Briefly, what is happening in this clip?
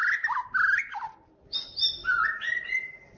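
White-crowned shama (the Bornean, Kalimantan race of the white-rumped shama) singing loudly and continuously in varied phrases.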